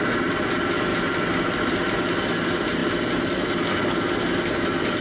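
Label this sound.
honing machine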